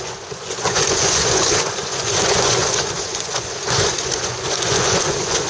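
Wind buffeting the microphone over open water: a rushing noise that swells about half a second in and then rises and falls in irregular gusts.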